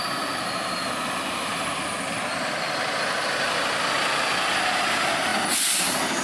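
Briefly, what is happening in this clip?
Heavy fire engine's diesel growing louder as it approaches and passes.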